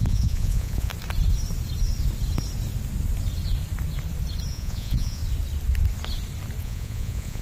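Outdoor ambience: wind buffeting the microphone as a low, uneven rumble, with faint bird chirps scattered through it and a few soft clicks.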